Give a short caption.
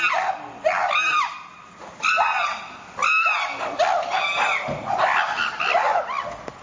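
A group of chimpanzees screaming and calling over one another in an excited commotion, a continuous run of loud, high cries that rise and fall in pitch.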